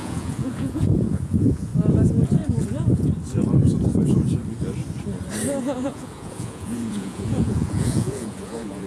Soundscapes > Urban
car passing by